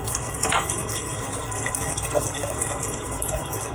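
Vodka trickling from an upturned bottle into a glass mason jar as the jar is filled, with one sharp click about a second in and faint little gurgles later on.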